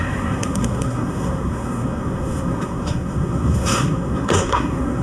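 A few sharp clicks and knocks from parts or tools being handled on the workbench, with two louder knocks close together near the end.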